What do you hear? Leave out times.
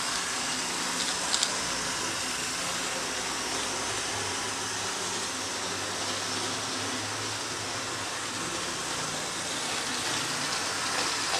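Several HO-scale model diesel locomotives and their cars running at once on a table layout: a steady whirring hum of small electric motors and wheels rolling on the rails.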